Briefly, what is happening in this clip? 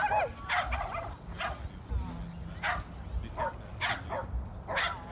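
A dog barking and yipping in quick, repeated short calls, with a steady low rumble underneath.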